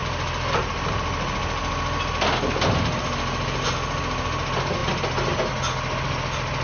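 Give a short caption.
Side-loading garbage truck running steadily, with a thin steady whine over the engine, while its automated arm lifts and tips wheelie recycling bins.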